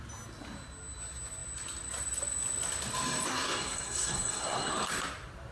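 Can depalletizer's lift carriage driven upward under power, a steady mechanical run with a faint high-pitched whine that grows louder, and a knock about halfway through. It stops with a sharp click about four and a half seconds in as the can-height photo eye senses the top of the cans and halts the lift.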